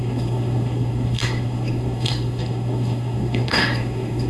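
Close-miked eating: chewing with three sharp, wet mouth smacks spread about a second apart, the last the loudest, over a faint steady low hum.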